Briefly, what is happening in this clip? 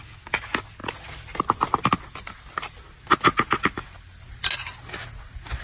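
Runs of quick, sharp clicks and taps from hand work.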